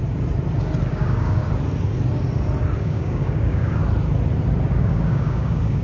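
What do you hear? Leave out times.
A steady low rumble with soft swells, running throughout.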